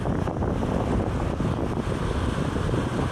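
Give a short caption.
Wind buffeting the microphone aboard a boat on open water, a steady rush of wind and water noise with no clear engine tone or distinct knocks.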